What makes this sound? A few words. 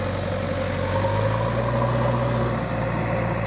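engine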